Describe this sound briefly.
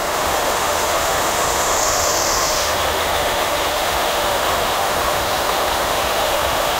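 Woodland ambience.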